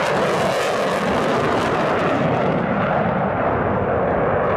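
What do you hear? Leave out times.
An F-15 fighter's twin jet engines running in afterburner as it climbs away, a loud, steady jet noise.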